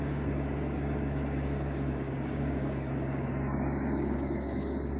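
Mini excavator's engine running steadily with a low-pitched hum as the boom and bucket are raised.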